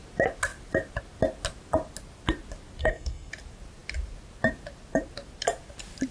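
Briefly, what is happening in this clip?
Liquid sloshing and glugging inside a clear plastic bottle as it is tilted back and forth close to the microphone.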